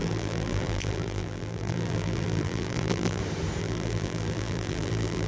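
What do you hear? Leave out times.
Small sharp clicks from fingers working a smartwatch's hinged metal SIM-card holder and nano SIM.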